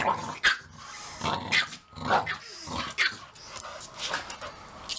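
Two dogs, a chihuahua and a larger dog, at play: growling with a string of short, sharp barks at irregular intervals.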